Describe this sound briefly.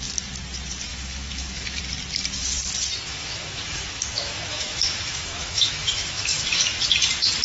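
Milk pouring in a thin stream from a pouch into a glass bowl.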